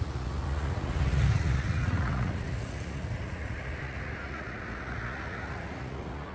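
A road vehicle passing by: a low engine rumble that swells about one and a half seconds in, then fades away.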